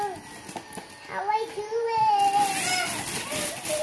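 A small child's voice in a long, wavering vocal sound, with wrapping paper rustling and tearing in the second half.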